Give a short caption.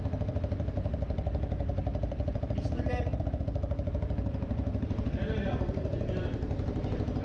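Kuba TK03 motorcycle's single-cylinder engine, bored out from 50 cc to about 200 cc and fitted with a carburettor, running.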